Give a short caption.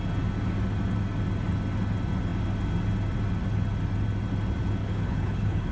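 Helicopter in flight heard from on board: a steady low rotor and engine drone with a faint steady high whine above it.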